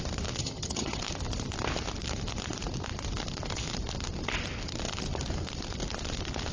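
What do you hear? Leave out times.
Wood embers crackling under a sac griddle.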